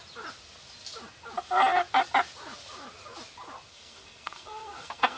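Domestic hens clucking faintly, with a short run of louder calls about one and a half seconds in.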